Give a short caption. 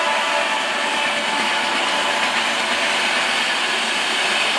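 Passenger train coaches rolling past on the rails.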